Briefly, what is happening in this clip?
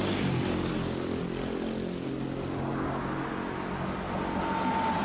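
Road traffic running past a streetcar stop.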